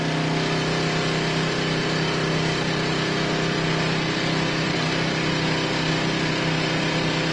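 Small engine of a motor pump running steadily, pumping water and sand out of a pile casing during the final pumping before the concrete pour.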